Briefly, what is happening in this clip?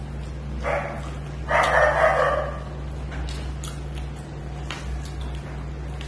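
Fingers mixing rice and cabbage curry on a steel plate, giving scattered small clicks and squishes over a steady low hum.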